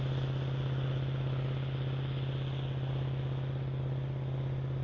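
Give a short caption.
Big articulated farm tractor's diesel engine running steadily with a deep, even note.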